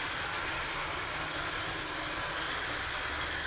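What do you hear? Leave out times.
Tiny electric motor of a Tomy Q Train toy train running along its plastic track: a high, hissy whir that swells and fades as the train passes close.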